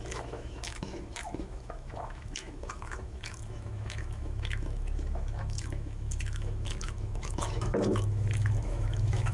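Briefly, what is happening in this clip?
Chewing and wet mouth smacks of a person eating rice and mutton curry by hand, with squishy sounds of fingers mixing rice and gravy on a steel plate.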